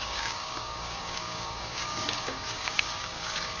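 A steady buzzing hum, with a few faint clicks scattered through it.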